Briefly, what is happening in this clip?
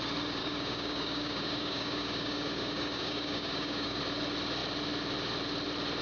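Concrete mixer truck's diesel engine running steadily at a constant pitch while its drum turns to discharge concrete down the chute.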